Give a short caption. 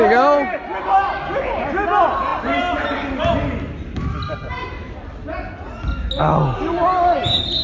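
A basketball bouncing repeatedly on a hardwood gym floor, amid shouting voices that echo in the large hall.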